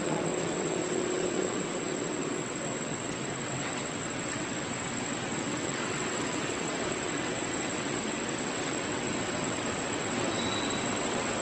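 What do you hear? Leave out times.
Steady outdoor background hiss with a thin, steady high insect whine.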